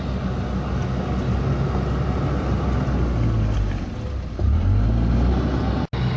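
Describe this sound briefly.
Komatsu D31P bulldozer's diesel engine running hard.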